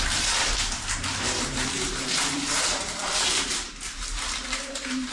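A small plastic or foil packet crinkling as it is handled and opened, in about four short rustles.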